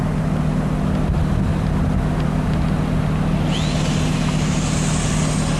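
A steady low hum over a low rumble, with a high hiss joining about four seconds in.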